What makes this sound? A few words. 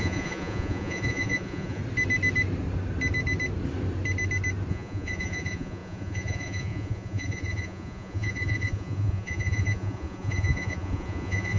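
car warning chime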